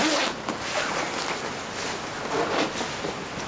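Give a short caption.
Short bursts of rustling from a quilted nylon jacket as a hand digs into its pockets for money, a few times over.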